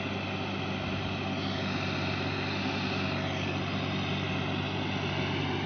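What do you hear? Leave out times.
Massey Ferguson 260 tractor's three-cylinder diesel engine running steadily while hauling a heavily loaded sugarcane trolley, growing gradually louder.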